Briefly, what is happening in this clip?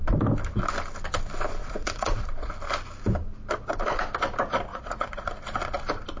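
Clear plastic wrap on a sealed trading-card box being torn and crinkled off, in several crackling spurts, after a few knocks as the box is pulled from its case.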